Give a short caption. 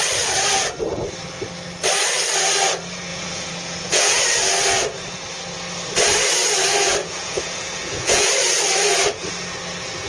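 Fiberpac 370B brash baler on a John Deere 1490D base machine working.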